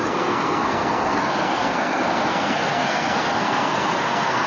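Mountain stream rushing over stones: a loud, steady rush of water.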